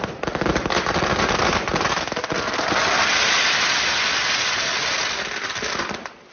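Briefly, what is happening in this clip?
Firecrackers and fireworks going off: dense, rapid crackling and banging.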